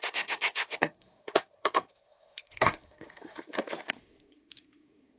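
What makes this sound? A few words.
cordless drill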